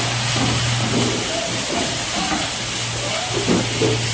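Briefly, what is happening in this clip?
Chopped collard greens sizzling in hot oil in a frying pan as they wilt, with a spoon stirring and scraping in the pan.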